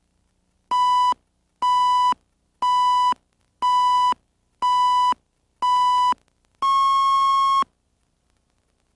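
Countdown beeps on a broadcast tape slate: six short, identical beeps one second apart, then a longer, slightly higher beep about six and a half seconds in.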